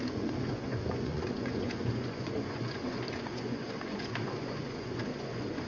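Electric pottery wheel running with a steady hum while a trimming tool scrapes a leather-hard clay bowl, with faint scattered ticks of clay shavings coming off.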